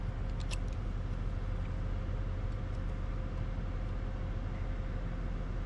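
Steady low machine hum with a faint steady tone, and a few light metallic clicks from needle-nose pliers bending a cotter pin on the pump shift cable linkage: a pair about half a second in and one more near the end.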